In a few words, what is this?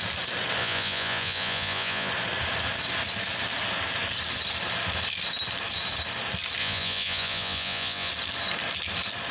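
vacuum cleaner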